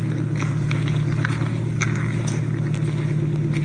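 A vehicle engine idling with a steady low hum, with scattered short crunching steps on snow.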